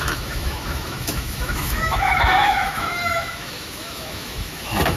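A rooster crowing once, faint and distant, about two seconds in, lasting a little over a second.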